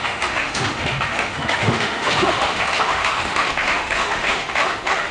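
Applause: many people clapping at once, a dense, fast patter of hand claps.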